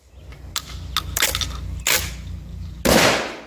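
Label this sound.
shotgun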